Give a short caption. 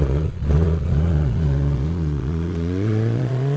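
An engine revving. After a rough, knocking start.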